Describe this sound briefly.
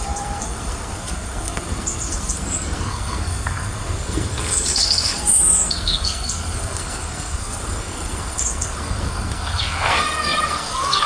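Birds chirping: scattered short, high calls.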